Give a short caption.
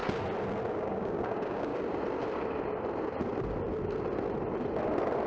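Ice hockey play on a rink: a steady wash of skating and rink noise, with a few sharp knocks of sticks and puck.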